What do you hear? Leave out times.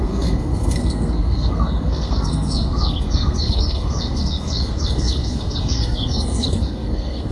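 Crows cawing repeatedly in short arched calls.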